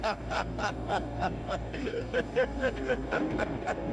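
Metal trowel scraping soil and stone in quick, regular strokes, about three a second, each stroke giving a short squeak.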